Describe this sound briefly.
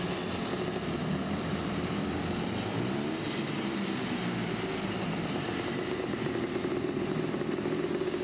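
Small engines of miniature cars running.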